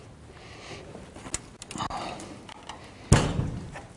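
An old farmhouse door being pushed open: a sharp click about one and a half seconds in, some small knocks, then a heavy thud a little after three seconds, the loudest sound.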